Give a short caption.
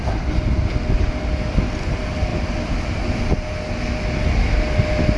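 EF81 electric locomotive running light, rolling slowly past close by. Its wheels and running gear make a steady low rumble on the rails, with a few clicks, and there is a faint steady whine from the locomotive.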